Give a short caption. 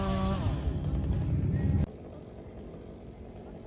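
Two-stroke chainsaw cutting through a palm trunk.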